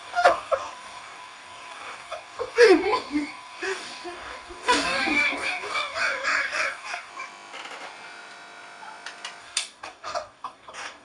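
Electric hair clippers buzzing steadily while being run over a man's head, with his loud bursts of laughter over the buzz.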